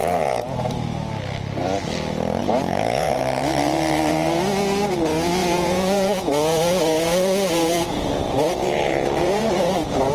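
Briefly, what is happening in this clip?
2011 KTM 150 XC's two-stroke single-cylinder engine, heard from on the bike, revving up and easing off again and again under riding.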